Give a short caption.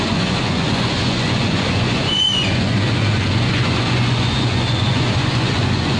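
Road vehicle engines running steadily with traffic noise, a continuous low drone.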